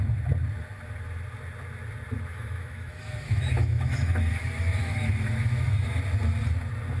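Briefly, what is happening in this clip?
Ford F-150 pickup's engine running at low speed as the truck drives through a shallow stream, with water splashing around it and occasional knocks.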